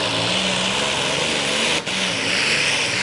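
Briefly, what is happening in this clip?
Twin Hemi V8 engines of a modified pulling tractor running at full throttle under load.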